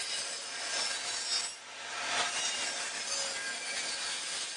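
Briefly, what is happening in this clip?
A table saw runs with its blade raised into a jig. It shaves a wooden leg blank round as the blank is turned by hand over the spinning blade, giving a steady whine with continuous scraping of wood.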